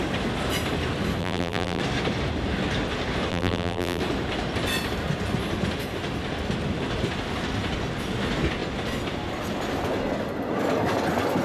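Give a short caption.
Loaded iron-ore hopper cars (ore jennies) rolling past close by, steel wheels clicking over bolted rail joints in a steady rumble, with a few sharper metallic clanks.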